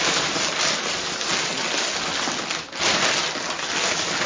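Plastic bags and packing material crinkling and rustling as hands rummage through a cardboard shipping box, with a brief lull about three seconds in.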